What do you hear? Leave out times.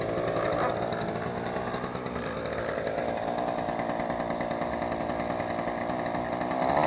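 A small gasoline engine running, its pitch wandering up and down.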